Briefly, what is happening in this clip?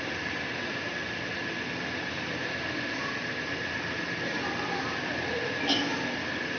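A karate kiai.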